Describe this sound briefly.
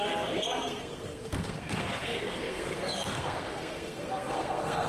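Basketball bouncing on a hardwood gym floor, struck again and again, under indistinct voices of players and onlookers, all echoing in a large gym.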